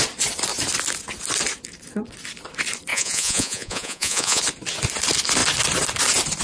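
Small plastic wrapper packets from a Miniverse blind capsule being torn open and crinkled by hand: a run of sharp crackles and rips, with the loudest bursts just after the start and again about five and a half seconds in.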